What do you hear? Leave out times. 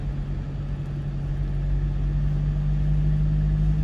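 Steady road and engine rumble of a car cruising on an expressway, heard from inside the car, with a low engine hum that drifts up and down in pitch.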